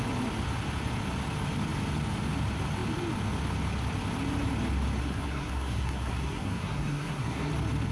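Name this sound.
vehicle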